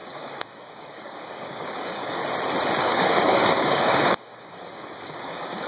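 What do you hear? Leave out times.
Small creek flowing over a riffle: a steady rushing of water.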